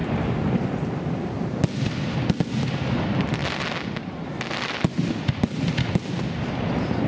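Aerial fireworks display: shells bursting one after another with sharp bangs over a continuous rumble. Two brief hissing, crackling stretches come about three and a half and four and a half seconds in.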